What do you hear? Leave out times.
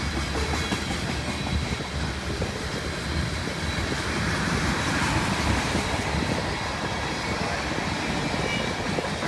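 CN freight train's tank cars and covered gondolas rolling past, steel wheels clicking and clattering over the rail joints in a steady stream of noise.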